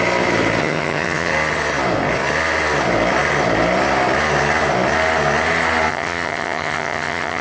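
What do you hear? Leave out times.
Small gas engine of a string trimmer running.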